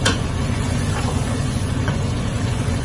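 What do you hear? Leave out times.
Chickpeas, potatoes and masala frying in a metal pan, with a spoon knocking against the pan as it stirs.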